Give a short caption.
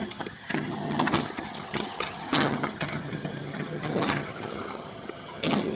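BMX bike being ridden on a concrete skatepark: tyres rolling, with many short clacks and rattles from the bike and its landings.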